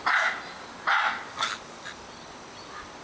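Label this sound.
dog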